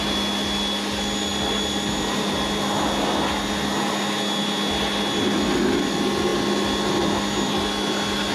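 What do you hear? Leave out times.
Low-pressure electric power washer running steadily, its pump humming while the water jet hisses over an engine bay.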